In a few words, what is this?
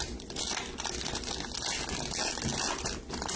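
pack wrapper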